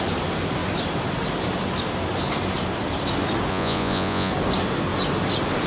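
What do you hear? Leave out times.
Outdoor insect chorus: a steady high-pitched drone with short high chirps repeating irregularly, over a steady background hiss.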